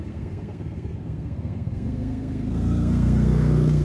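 A motor vehicle engine passing close by over a low background rumble. It grows louder from about two seconds in and is loudest near the end.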